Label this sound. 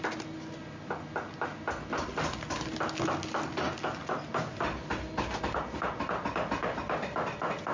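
hand tool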